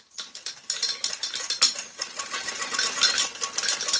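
Black domestic sewing machine stitching a seam that joins two strips of net fabric, its needle mechanism running in a rapid, even clatter. It starts about half a second in.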